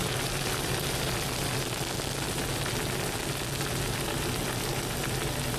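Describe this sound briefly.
Steady hiss with a low hum underneath, the constant background noise of the recording.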